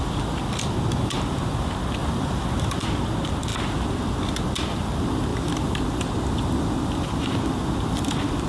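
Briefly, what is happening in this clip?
Small campfire of twigs and sticks burning.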